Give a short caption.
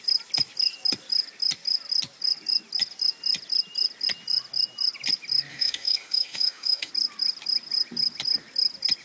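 A cricket chirping steadily.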